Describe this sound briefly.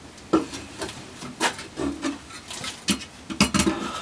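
A spruce cello top and hand tools being handled at a workbench.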